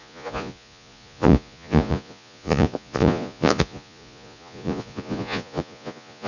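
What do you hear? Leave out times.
Scattered sharp knocks and clicks with some rustling, the sound of a handheld phone and things around it being handled and moved about.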